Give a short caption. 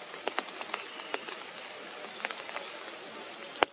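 Forest ambience.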